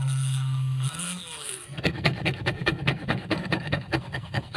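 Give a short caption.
Hand fret saw cutting a thin 1.5 mm PVC sheet.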